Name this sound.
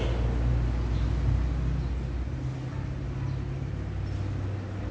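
rumble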